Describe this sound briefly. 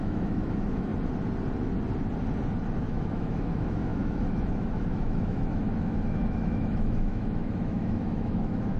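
Steady engine and road noise of a vehicle driving along a road, heard from inside its cabin.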